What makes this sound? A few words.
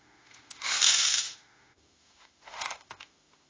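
lego pieces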